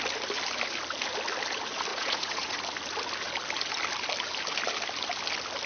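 Small garden fountain running: water pouring and trickling steadily from a spout in its wall and splashing into the pot below.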